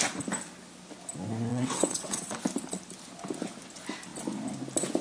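Dogs scuffling in play, their claws clicking and scrabbling on a hard floor. A short low growl comes about one and a half seconds in, and a fainter one near the end.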